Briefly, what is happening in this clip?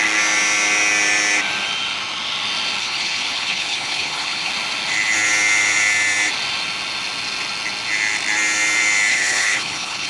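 Makita DGA504 18 V cordless angle grinder with a 115 mm cutting disc running steadily.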